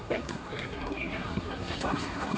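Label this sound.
football players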